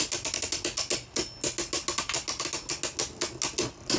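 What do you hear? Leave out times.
Beyblade Burst spinning tops battling in a plastic stadium: rapid sharp clicks as the tops strike each other and the stadium wall.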